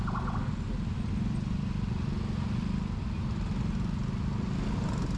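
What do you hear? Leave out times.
Steady low rumble of a motorcycle and surrounding traffic in slow city congestion.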